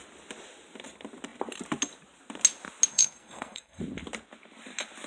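Handling noise from the recording camera: irregular clicks, taps and rustles close to the microphone, with a few sharp knocks in the middle and a low thump near the end.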